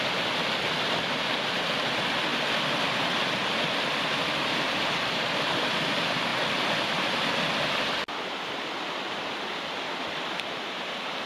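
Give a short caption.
Mountain stream rushing over rocks and small cascades, a steady rush of water.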